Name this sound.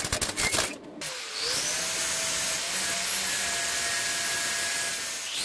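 welder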